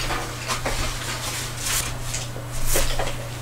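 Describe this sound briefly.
Close-up eating and drinking noises: a string of short, soft mouth and handling sounds, with sips drawn through a drinking straw from a fast-food cup.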